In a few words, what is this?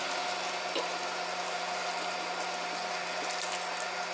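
pouring sauce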